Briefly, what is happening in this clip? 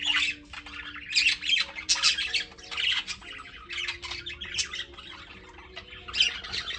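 A flock of budgerigars chattering, a dense stream of short, high calls with frequent louder squawks throughout.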